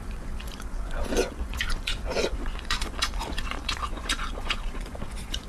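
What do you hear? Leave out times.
Close-miked chewing of crunchy cabbage kimchi and noodles: many small wet crunches and mouth clicks.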